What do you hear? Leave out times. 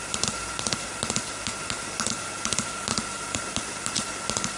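Fingers tapping and handling the camera right at the microphone.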